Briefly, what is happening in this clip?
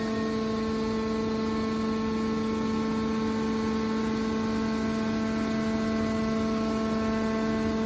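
Hydraulic scrap metal baler at work: a low rumbling noise.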